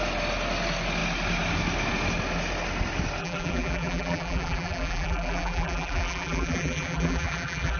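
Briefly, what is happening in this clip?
Truck engine running steadily while a light truck is loaded onto a flatbed trailer.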